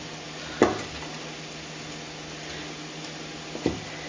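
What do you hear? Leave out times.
A hand mixing cauliflower florets in a thick spiced batter in a stainless steel bowl: wet squishing, with a few knocks against the bowl.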